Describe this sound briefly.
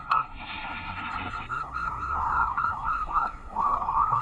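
Zebra doves (local perkutut) cooing in rapid runs of short staccato notes, several runs overlapping at slightly different pitches.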